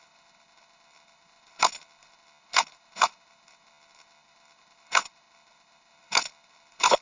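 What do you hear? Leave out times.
Computer mouse clicks: about fifteen sharp, single clicks at irregular intervals, with dead silence between them.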